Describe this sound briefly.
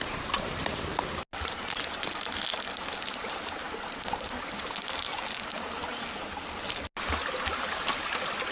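Shallow rocky stream running, with scattered small clicks and knocks.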